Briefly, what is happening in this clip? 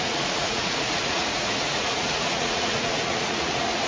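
Waste-tire rubber powder production line running: steady rushing noise of grinding mills and blowers with a few steady hum tones.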